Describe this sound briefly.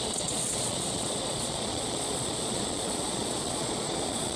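Steady rush of river rapids under a continuous high insect drone.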